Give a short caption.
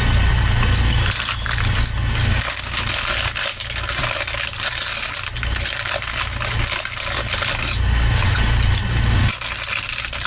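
Close-miked eating sounds from soup in a ceramic mug: spoon clinks, slurping and chewing, with scattered sharp clicks. A loud, steady low hum runs underneath.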